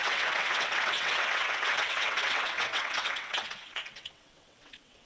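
An audience applauding, thinning to a few scattered claps about three and a half seconds in.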